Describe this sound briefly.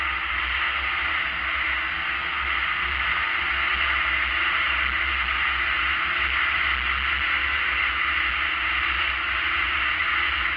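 Arctic Cat ZRT 600 snowmobile's three-cylinder two-stroke engine running at speed across snow, its pitch wavering.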